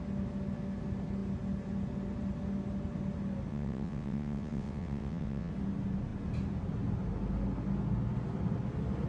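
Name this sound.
bus engine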